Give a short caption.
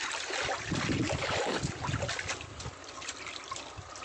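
Water trickling and splashing off a wet cast net as it is hauled up out of shallow pond water.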